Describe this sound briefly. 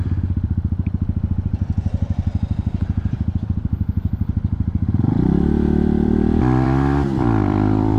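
Hawk 250 dual-sport motorcycle's single-cylinder engine, heard from the rider's helmet. It first runs at low revs with a slow, even putter.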